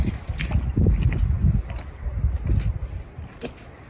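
Small boots squelching and shuffling in wet mud and slush, with irregular low rumbling and a few brief sharp clicks.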